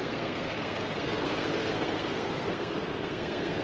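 Heavy rain beating on a truck's windshield and roof, heard from inside the cab as a steady, dense hiss.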